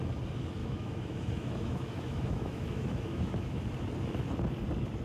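Passenger train running along the line, heard from an open carriage window: steady running noise of the carriage and wheels, with wind buffeting the microphone.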